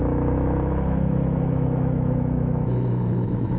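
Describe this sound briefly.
A 350 cc motorcycle's engine running at cruising speed while being ridden.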